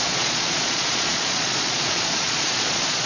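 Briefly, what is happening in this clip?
Waterfall pouring down close at hand, heard from right inside the falling water: a loud, steady, unbroken rush.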